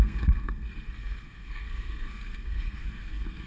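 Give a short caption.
Mountain bike rolling along a dirt singletrack covered in dry leaves: a steady low rumble with sharp knocks and rattles as the bike hits bumps.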